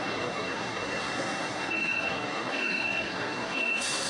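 Steady hum of a stationary double-deck S-Bahn train, then from about halfway through three long beeps at the same high pitch, about a second apart: the train's door-closing warning tone.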